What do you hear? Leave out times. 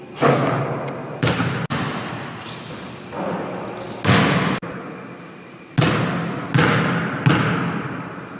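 Basketball hitting a hardwood gym floor.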